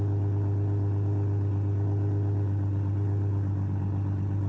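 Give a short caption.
Straight-piped 3.7-litre V6 of an Infiniti M37x (catless downpipes, muffler and resonator deleted) idling steadily with a deep exhaust note.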